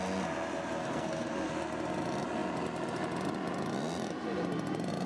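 Engine of a Katana radio-controlled aerobatic model plane running as it taxis on grass, its note dipping and rising a few times with throttle changes.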